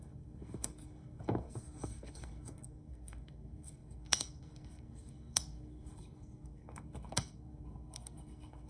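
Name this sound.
hand file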